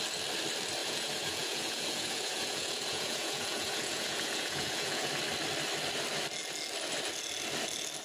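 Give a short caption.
Wood lathe running while a hand-held chisel cuts a spinning square wooden blank down to a round cylinder, a steady, dense cutting noise throughout.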